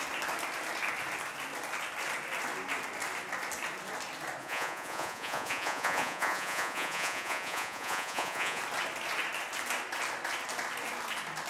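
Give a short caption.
Audience applauding steadily, with many hands clapping.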